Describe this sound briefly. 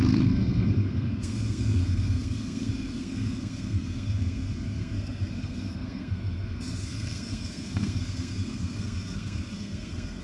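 Motor vehicle engine noise.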